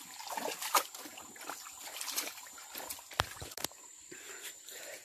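Shallow muddy stream water sloshing and splashing softly and irregularly as two dogs wade and paddle in it, with a few sharp clicks, two of them close together about two thirds of the way through.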